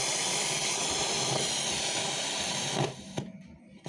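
Polytron Cosmo radio cassette recorder's speaker giving out a loud, steady static hiss. It cuts out for about a second near the end, then comes back. The volume cannot be turned down, a fault the repairer puts down to a loose volume potentiometer.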